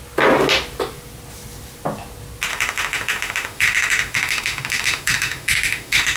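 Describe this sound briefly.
Typing on a Bakeneko60 custom mechanical keyboard with lubed Cherry MX Hyperglide Black linear switches, an aluminum plate and GMK keycaps: a fast, dense run of clacks.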